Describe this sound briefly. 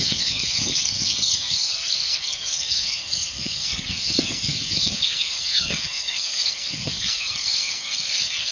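A large colony of metallic starlings calling from their nesting tree: a dense, high-pitched, nonstop chatter of many overlapping calls.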